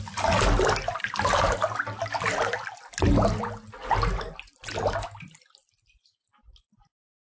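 Water splashing and pouring in uneven surges, stopping suddenly about five and a half seconds in; silence after.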